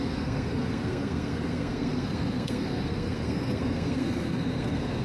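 Steady low rumble of running HVAC equipment, with one sharp click about two and a half seconds in as wire connectors are handled.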